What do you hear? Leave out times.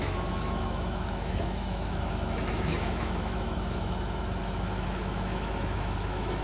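Sumitomo S265 long-reach excavator's diesel engine running steadily under hydraulic load through a dig, swing and dump cycle.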